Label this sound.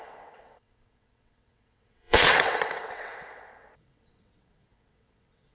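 rifle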